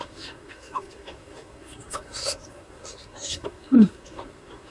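Close-up eating sounds: soft wet chewing and lip-smacking clicks while eating rice and curry by hand. About four seconds in comes one short, loud vocal sound that falls in pitch.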